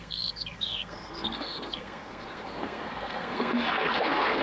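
Birdsong ambience: a run of short, quick falling chirps, then a soft noise that grows louder toward the end.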